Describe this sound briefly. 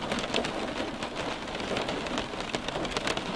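Steady rain on a window pane: a dense, even hiss of many small drops tapping the glass, with no change in strength.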